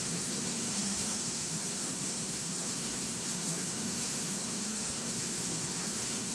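Coffee roaster's cooling tray, its fan drawing air through a freshly dropped batch of roasted beans while the stirring arms turn them: a steady rushing hiss over a low hum. This is the beans being cooled as quickly as possible to stop the roast.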